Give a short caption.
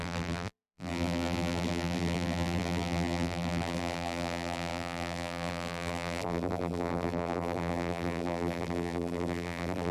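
Steady rushing of a large waterfall running high with rainwater.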